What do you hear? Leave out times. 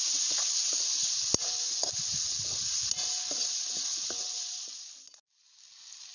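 Freshly added eggplant pieces frying in hot spiced oil in a wide metal kadhai, sizzling steadily, while a steel spatula scrapes and clinks against the pan as they are stirred.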